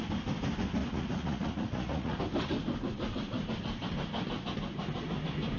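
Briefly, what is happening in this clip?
Model steam locomotives with steam sound: first hissing with slow, spaced chuffs as a BR Standard 4MT model stands with its coaches.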